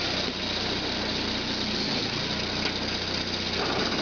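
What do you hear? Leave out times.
Engine of a homemade forestry forwarder running under load as it drives and manoeuvres, its speed stepping up and down several times. A steady high whine runs over it.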